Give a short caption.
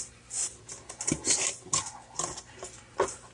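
Irregular rustling and scraping of cardboard and plastic packaging as a toy remote-control car is packed back into its box.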